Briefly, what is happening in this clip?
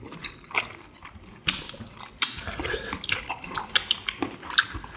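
Close-miked eating of tteokbokki and fried chicken: chewing and slurping mouth sounds, with many short clicks of metal chopsticks against ceramic bowls.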